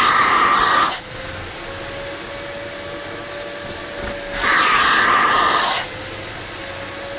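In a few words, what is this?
carpet extractor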